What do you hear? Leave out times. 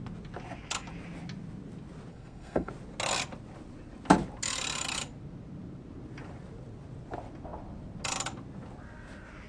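Ratchet wrench clicking in short bursts on its return strokes as a Subaru EJ20 engine is turned over by hand, with quiet pauses between the strokes. The engine is being rotated a few turns to check that the new timing belt runs without anything binding.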